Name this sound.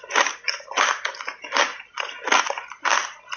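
ice chewing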